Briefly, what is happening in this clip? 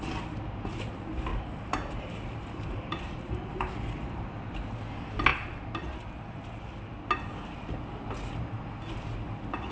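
Wooden spatula stirring potato chunks through curry paste in a non-stick frying pan, with a steady sizzle of frying underneath.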